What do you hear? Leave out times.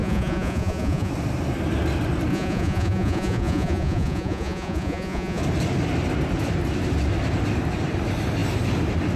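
Norfolk Southern freight train rolling past at steady speed: a continuous noise of wheels and cars on the rails, with faint scattered clicks.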